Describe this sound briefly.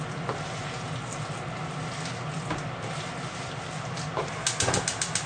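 Hands working raw meat on a plastic cutting board, with small handling taps, over a steady low hum.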